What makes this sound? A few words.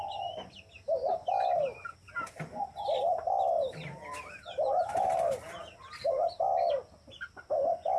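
dove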